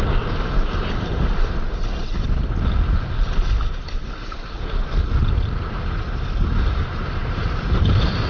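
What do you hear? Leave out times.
Wind buffeting the microphone over the rushing wash of sea waves, rising and falling in gusts.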